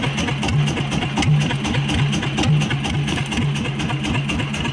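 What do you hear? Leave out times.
Small boat engine running steadily with an even, unbroken beat.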